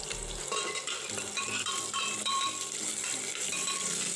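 Sliced onions sizzling in hot oil in a pressure cooker while a metal spoon stirs them. From about a second in, the spoon clinks and scrapes against the pot several times, each clink ringing briefly.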